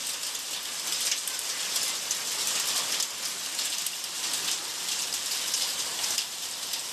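Hail and heavy rain pelting down on hard surfaces: a loud, steady, dense patter of many small hits.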